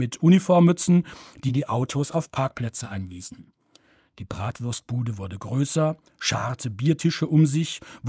Produktion: Deutschlandradio Kultur/Norddeutscher Rundfunk 2009